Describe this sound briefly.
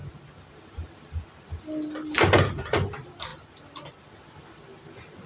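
Pet crow moving about its room out of sight: scattered knocks and clicks.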